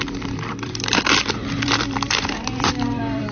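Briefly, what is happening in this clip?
Foil wrapper of a Flesh and Blood first-edition trading-card booster pack being torn open and crinkled: an irregular run of sharp crackles.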